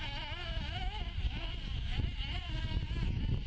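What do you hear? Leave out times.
Several radio-controlled off-road cars' small engines buzzing and revving at once, their pitches rising and falling and overlapping as they run laps.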